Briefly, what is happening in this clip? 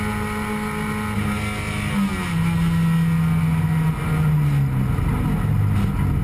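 Touring race car's engine heard from inside the cabin, running hard at high revs.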